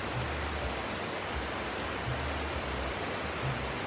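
A steady, even rushing noise with intermittent low rumbling.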